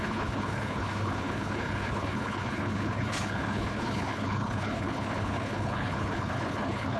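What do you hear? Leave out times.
Steady hiss of noodles and vegetables frying in a stainless steel pan, over a constant low hum.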